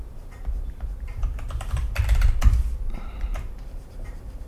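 Irregular clicking of a computer keyboard and mouse during photo editing, in scattered strokes with a small flurry a little after two seconds, over a low steady hum.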